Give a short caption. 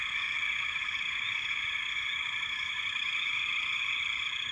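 A wild chorus of calling animals.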